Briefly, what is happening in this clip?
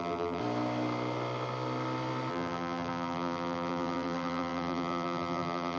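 Motorcycle engine running under way, its note falling and climbing again a few times.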